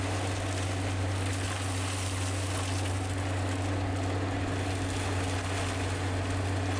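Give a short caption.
PRINOTH AHWI Raptor 800 tracked forestry mulcher, with its 640 hp engine, working under load: the front mulching rotor grinds stumps and woody debris into the soil. It makes a loud, steady, deep drone.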